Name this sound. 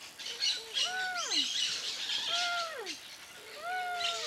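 animal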